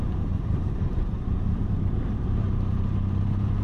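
Benelli TRK adventure motorcycle's engine running at a steady pace while riding, with wind rushing over the microphone.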